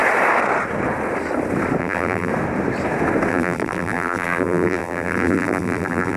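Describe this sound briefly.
Skis scraping over packed, bumpy snow through a series of turns, the noise swelling and easing with each turn, with wind buffeting the helmet-mounted camera's microphone.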